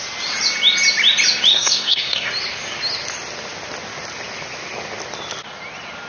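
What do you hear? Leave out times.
Outdoor ambience with birds singing.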